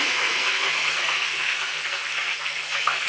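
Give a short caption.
Hot cooking oil in an aluminium pot sizzling loudly as green chillies are dropped into it with whole spices.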